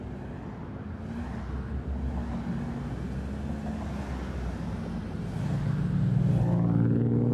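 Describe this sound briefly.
Car driving on a road.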